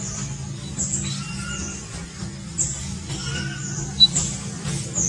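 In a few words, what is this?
bird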